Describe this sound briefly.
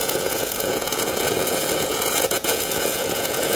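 Shielded metal arc (stick) welding with a 6010 electrode, running an open root pass in a steel pipe joint.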